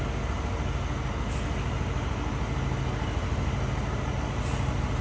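A truck engine idling steadily, with two faint short hisses, one about one and a half seconds in and one near the end.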